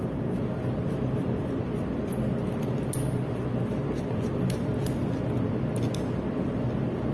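Scattered small metallic clicks of a Phillips screwdriver turning a screw out of a 3D printer hotend's heater block, with one sharper click about two and a half seconds in, over a steady low hum.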